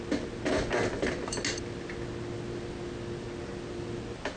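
Light metallic clinks of hand tools and small parts being handled on an aluminium transmission case, a few in the first second and a half and two more near the end, over a faint steady hum that stops near the end.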